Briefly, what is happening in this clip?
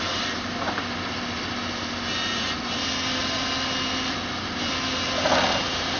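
Diesel engine of a crawler excavator running steadily under load as it works a tilting sheet pile driver attachment, handling a steel sheet pile. Faint high tones come and go, and there are three brief knocks.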